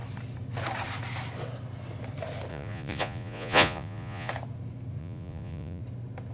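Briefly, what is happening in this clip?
Leather being hand-stitched and handled: a few short scrapes and rustles of thread drawn through the leather and the leather moved on the table.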